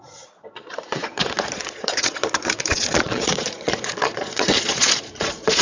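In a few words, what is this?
card pack wrapper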